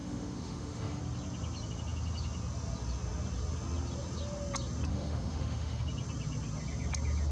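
Small birds chirping and trilling over a steady low rumble that grows louder near the end, with two sharp clicks partway through.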